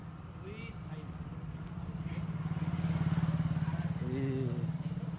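A motorcycle engine passing along the street: its drone grows louder to a peak about halfway through, then fades. Brief snatches of voices come through over it.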